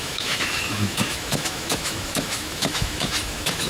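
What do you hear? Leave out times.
A blade jabbed repeatedly into sandy soil to dig a small hole.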